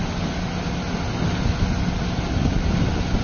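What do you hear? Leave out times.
Dump truck's diesel engine running steadily while driving the hydraulic hoist that tips the loaded body.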